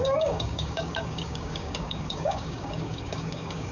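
A fork beating egg and milk in a glass mixing bowl, ticking against the glass several times a second. A baby gives a short rising squeal about half a second in, and a fainter one about two and a half seconds in.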